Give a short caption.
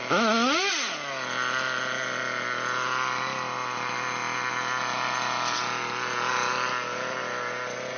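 Two-stroke chainsaw idling steadily, revved up in four short bursts as it cuts into small tree trunks.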